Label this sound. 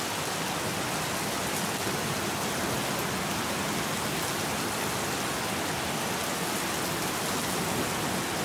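rain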